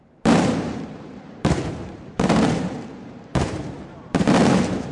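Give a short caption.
Daytime fireworks display.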